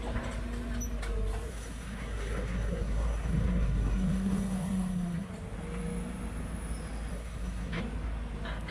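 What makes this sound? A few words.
excavator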